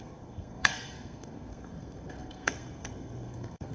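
A knife and fork clinking against a ceramic plate while cutting steamed pumpkin: one sharp ringing clink about a second in, and a fainter tap near the end of the third second.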